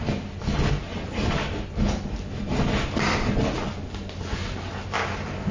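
Kitchen knife slitting packing tape and scraping along the cardboard seams of a shipping box: a run of short scraping, rasping strokes, with one sharper knock about halfway through.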